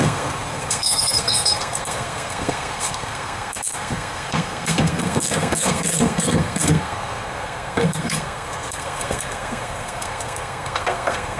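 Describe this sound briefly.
Scattered metallic clicks and clinks of a ratchet and socket tightening the 8 mm nuts that hold an outside door handle inside a pickup door.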